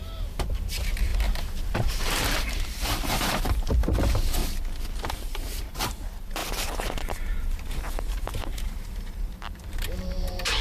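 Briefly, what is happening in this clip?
Toyota Prado's 4.0-litre V6 started with the push button.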